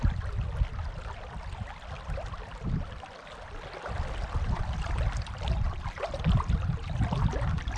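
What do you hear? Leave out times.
Dunajec river water rushing: a steady, even rush of flowing water with a deep rumble underneath that swells and fades.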